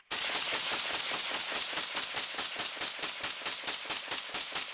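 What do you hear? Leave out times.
Gunfire.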